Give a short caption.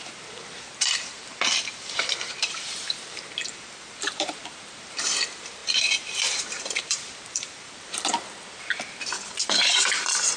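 Steel ladle scraping and clinking against a black iron wok as fat is ladled out of it, in short irregular scrapes and clicks with quiet pauses between them.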